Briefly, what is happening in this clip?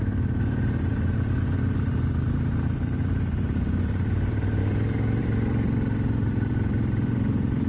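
CFMoto CForce 1000 ATV's V-twin engine running, its pitch rising and easing gently with the throttle.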